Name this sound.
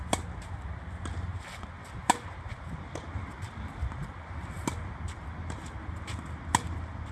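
tennis ball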